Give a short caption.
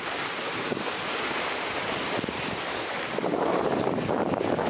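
High-tide waves breaking and washing against a rock seawall, with wind buffeting the microphone.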